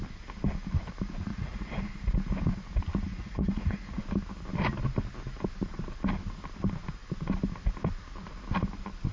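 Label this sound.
footsteps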